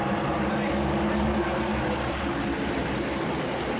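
NASCAR Whelen Modified race cars' V8 engines running at racing speed around the oval, a steady, loud, continuous engine noise from the pack of cars.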